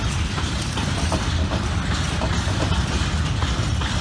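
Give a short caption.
Freight train of Fas-type open goods wagons rolling past: a steady rumble of the wagons with a continuous clatter of wheels on the rails.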